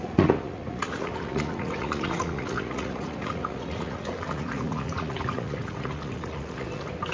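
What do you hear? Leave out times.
Thick, milky liquid being stirred in a plastic bucket with a plastic stick.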